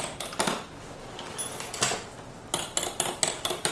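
Glass marbles running down a plastic Makeway wall-mounted marble run: a string of light clicks and clacks as they hop across rail joints and connectors, bunched near the start and again from about three seconds in. A faint short high ring about one and a half seconds in, as a marble passes the small bell.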